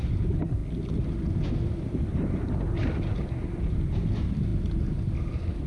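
Wind buffeting the microphone in a steady low rumble, with a brief splash of water about two and a half seconds in as a fish is released over the side of the boat.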